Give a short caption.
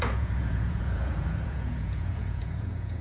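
Steady low hum in a small workshop room.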